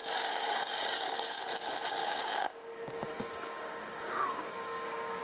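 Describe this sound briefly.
Stick welding arc on a steel I-beam.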